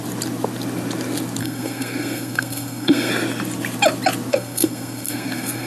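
A cat chewing and biting on a caramel apple slice: faint chewing, a short scraping noise about halfway, then five sharp clicks of biting over about a second and a half.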